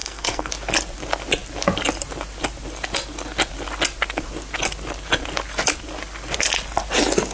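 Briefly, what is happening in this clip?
Close-miked eating: chewing and crunching, with many sharp clicks.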